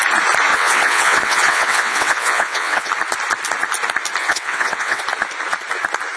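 Applause from the members of a parliamentary chamber: a dense, sustained clapping that thins and fades away near the end.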